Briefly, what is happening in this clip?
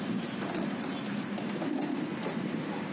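Hands handling the parts around a motorcycle's opened seat compartment and its hidden cylindrical container: a few sharp clicks and knocks over a steady low background.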